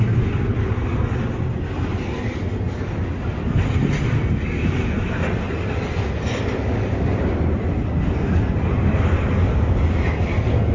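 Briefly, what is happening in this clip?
Double-stack intermodal freight train rolling past at close range: a steady rumble of steel wheels on rail, with scattered clacks as the well-car wheels cross rail joints.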